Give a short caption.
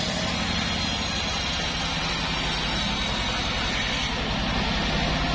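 Band sawmill running steadily while wadang timber is sawn: a constant machine drone with a few sharp knocks of wood on the saw table.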